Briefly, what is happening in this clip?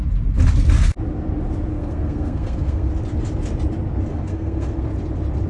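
Inside a moving Ford's cab: steady engine and road drone while driving.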